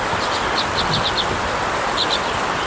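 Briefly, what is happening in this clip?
Open-air rural ambience: a steady hiss of wind and field noise.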